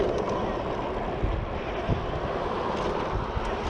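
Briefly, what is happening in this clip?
Super73 R electric bike's hub motor whining as it rides, its pitch rising and falling with speed, over a steady low rumble of wind on the microphone.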